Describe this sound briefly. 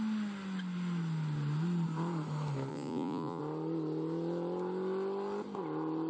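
Rally car engines at full throttle, several cars in turn. The engine note climbs through each gear and drops sharply at every shift, and sinks as the cars slow for corners before pulling away again.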